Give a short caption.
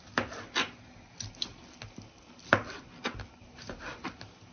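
Kitchen knife cutting cooked beef on a cutting board.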